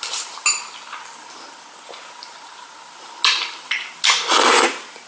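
A metal fork clinks twice against a glass bowl, the second clink ringing briefly; near the end comes a loud half-second slurp of ramen noodles being sucked in.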